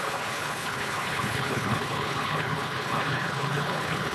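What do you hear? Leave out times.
Road traffic.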